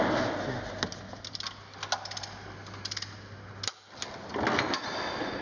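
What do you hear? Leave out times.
Socket ratchet wrenches clicking in short quick runs, with scattered clinks and knocks of metal tools.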